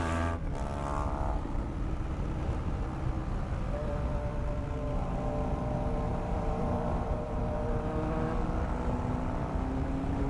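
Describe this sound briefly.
A BMW R1200 GS Adventure's boxer-twin engine running at about 80 km/h, with rushing wind noise.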